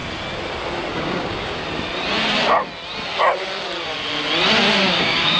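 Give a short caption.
A small dog barks a few times over wind and surf noise.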